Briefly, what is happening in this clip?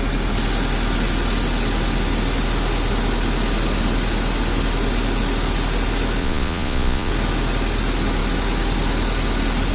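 Engine of a truck-mounted boom lift idling with a steady deep rumble and hum that does not change.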